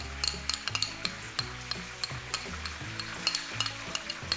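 Battered frog legs frying in hot oil in a pan: a steady sizzle with frequent sharp pops and crackles.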